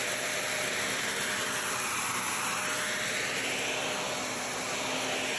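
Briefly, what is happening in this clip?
Shark upright bagless vacuum cleaner running as it is pushed over dirty carpet.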